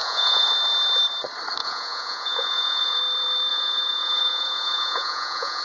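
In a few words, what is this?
tractor engine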